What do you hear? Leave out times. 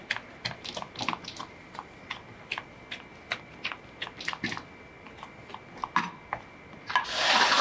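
Silicone spatula stirring and pressing mashed potato and flour into a dough in a bowl: irregular soft scrapes, squishes and sticky clicks.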